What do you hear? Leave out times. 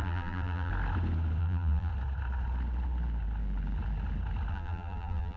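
Racing kart engine running hard at speed, heard close up from onboard the kart.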